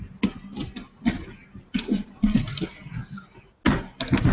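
A run of irregular sharp clicks and taps from working the computer, mixed with a man's brief mumbled speech.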